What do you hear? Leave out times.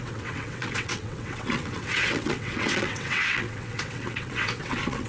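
Thin craft wire being threaded through the holes of a plastic basket by hand: faint, irregular scratches, rustles and light clicks.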